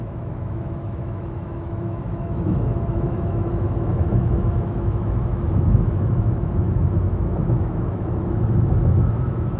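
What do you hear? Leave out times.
Road noise of a car driving at highway speed, heard from inside the cabin.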